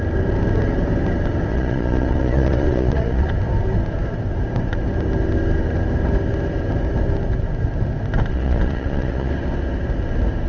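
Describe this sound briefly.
Car engine and road noise heard from inside the cabin as the car drives along, a steady low rumble throughout.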